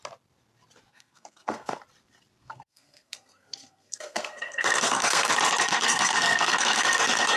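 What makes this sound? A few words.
marbles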